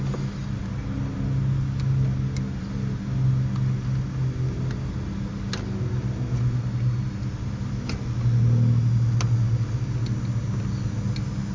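An engine running steadily at a constant pitch, its sound swelling and easing a few times, with light metallic clicks from hands working on the throttle linkage.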